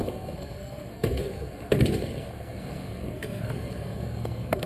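Roller hockey sticks knocking against the court and each other as players set up for a faceoff: four sharp clacks, the loudest about two seconds in.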